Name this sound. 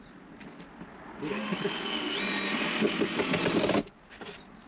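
cordless drill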